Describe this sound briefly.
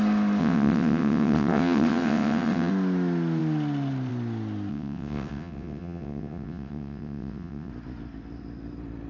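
Suzuki GSX-S1000 inline-four engine on the move.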